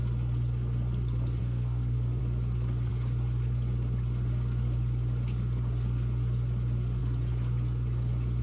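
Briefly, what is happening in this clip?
Dishwasher running a wash cycle: a steady low hum of its pump motor under a wash of water noise.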